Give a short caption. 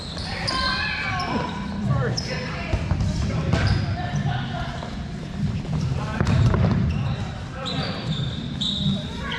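Rubber dodgeballs being thrown and bouncing off the floor, walls and players, with repeated thuds, while players shout and call out over each other in a reverberant gym hall.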